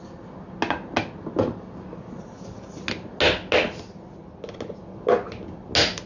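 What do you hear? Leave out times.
Plastic snap-lock lid of a glass food-storage container being pressed on and clipped shut: a string of sharp, separate clicks and snaps.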